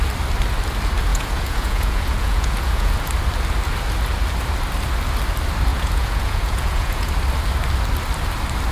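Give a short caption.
Steady rain falling, with scattered sharp drop hits on top and a constant deep rumble underneath.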